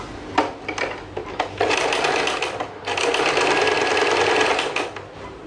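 Usha Janome Prima Stitch electric sewing machine stitching cloth: a few light clicks, then the machine runs at speed for about a second, pauses briefly, and runs again for about two seconds before stopping.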